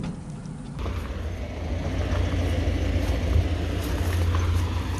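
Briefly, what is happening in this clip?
Concrete paving tiles being lifted off a stacked pallet, knocking and clinking against each other in an irregular run of hard clacks.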